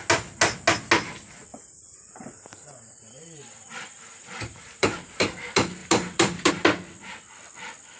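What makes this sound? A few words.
hammer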